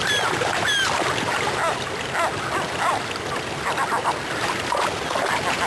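Gulls calling, a string of short arched cries, over the steady rush of a shallow river. The calls grow busier near the end.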